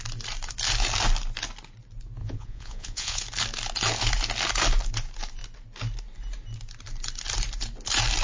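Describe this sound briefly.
Upper Deck hockey card packs being torn open one after another.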